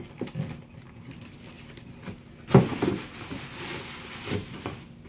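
Cardboard box being handled and packing paper rustling as it is pulled out of the box, with scattered small clicks and one sharper knock about two and a half seconds in.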